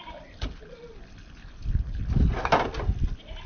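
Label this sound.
stones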